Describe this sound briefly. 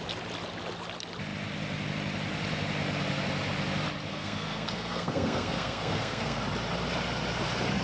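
Toyota Tacoma pickup engine running and revving as it drives through a shallow river, with water splashing and rushing around the wheels.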